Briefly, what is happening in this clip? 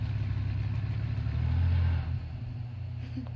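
Engine of a 1998 Ford Ranger 4x4 pickup revving up and down as the truck is driven through deep snow. The engine note rises and falls several times over a steady running sound.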